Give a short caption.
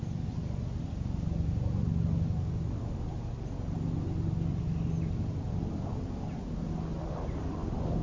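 Open-field ambience: a steady low rumble with a thin, steady high insect buzz running above it.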